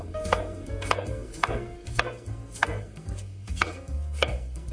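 Chef's knife slicing through raw potatoes and knocking on a wooden cutting board, in an even rhythm of about two cuts a second.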